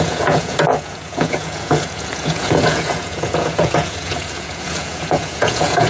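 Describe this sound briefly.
Beef pieces and spice masala frying in oil in a metal pot while being stirred with a wooden spoon.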